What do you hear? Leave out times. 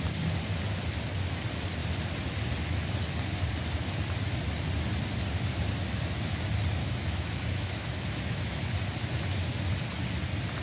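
Steady rain falling, an even hiss of many drops.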